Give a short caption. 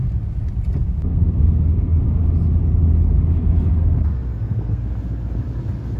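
Steady low engine and road rumble of a 4x4 SUV driving, heard inside the cabin.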